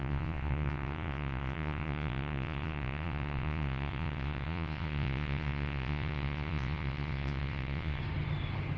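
Steady low background rumble, with a horse's hooves landing faintly on soft arena dirt at a walk and jog.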